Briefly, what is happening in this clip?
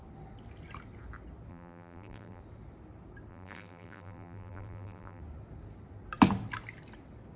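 Water poured from a glass jar into a plastic measuring cup and tipped into the natto maker's water tray, with drips, light taps of the cup and a few sharp knocks.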